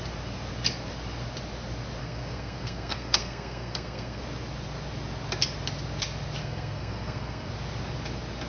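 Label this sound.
carburetor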